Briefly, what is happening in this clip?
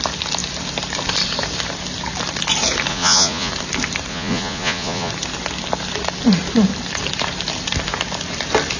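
Pork skin pellets frying in hot oil as they puff into rinds: a steady sizzle, dense with small crackles and pops.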